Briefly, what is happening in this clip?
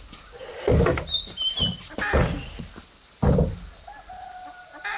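Birds chirping over a steady high insect drone, broken by a dozen or so sharp knocks and thuds at irregular intervals, the loudest events.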